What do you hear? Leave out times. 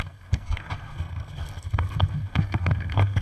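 Jet ski engine idling, a steady low hum.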